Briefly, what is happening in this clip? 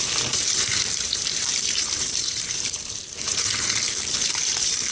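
2012 LG top-load washer filling: a steady stream of water pours from the inlet into the tub onto the wet load of clothes.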